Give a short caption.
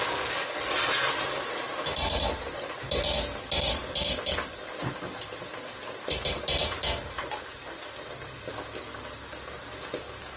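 A metal spoon stirring in a stainless steel pot.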